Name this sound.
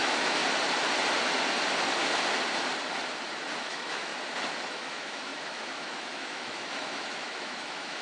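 rain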